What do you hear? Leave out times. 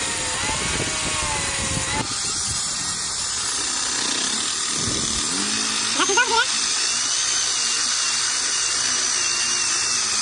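Electric angle grinder with a sanding disc running against bamboo.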